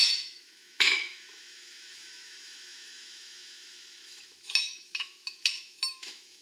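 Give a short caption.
Short sledgehammer striking the U-joint and yoke of a truck axle shaft clamped in a bench vise, driving out the rusted U-joint. A few light taps come first.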